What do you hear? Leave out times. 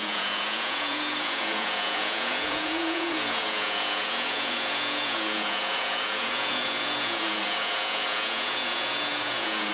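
Vacuum cleaner running steadily.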